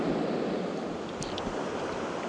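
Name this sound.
rain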